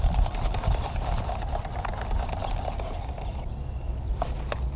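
A baitcasting reel being cranked gives a faint rapid ticking over a steady low rumble. Two sharper clicks come about four and a half seconds in.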